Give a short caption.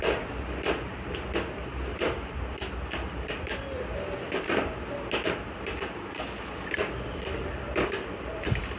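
Beyblade Burst spinning tops, World Spriggan and Tempest Dragon, battling in a plastic stadium.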